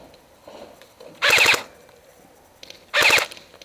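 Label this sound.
airsoft gun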